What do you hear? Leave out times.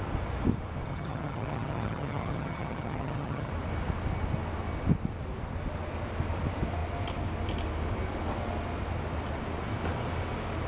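Long-reach demolition excavator's diesel engine running steadily, with occasional sharp cracks and knocks as its crushing attachment breaks into the roof and masonry of an old house.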